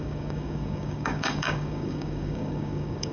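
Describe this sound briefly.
Small magnet balls clicking as they snap onto each other one at a time.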